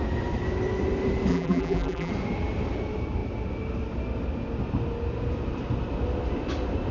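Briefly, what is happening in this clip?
Seibu 2000 series electric train heard from on board.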